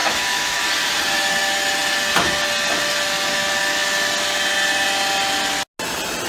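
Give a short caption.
iRobot Roomba robot vacuum running steadily over a hardwood floor: an even motor hum with several steady whining tones and a hiss of suction, broken by a few light ticks.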